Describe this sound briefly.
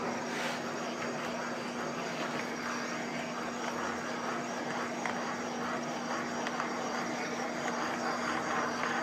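Handheld propane torch burning with a steady rushing hiss as it is swept along a car's vinyl-wrapped rocker panel to warm the vinyl.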